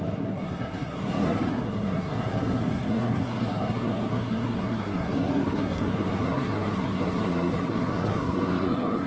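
Drag car's engine idling loudly and unevenly at the starting line. Near the end a higher engine note revs in rising sweeps, the motorcycle in the other lane.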